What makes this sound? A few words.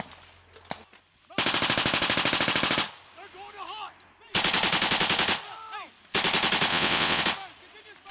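machine gun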